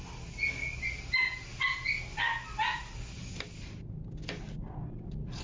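A dog whimpering and yipping in a quick run of short high whines. Then a few sharp knocks of a kitchen knife chopping chayote on a plastic cutting board.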